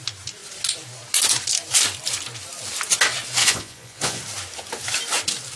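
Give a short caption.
Wheel bolts being undone and taken out of a car's rear wheel.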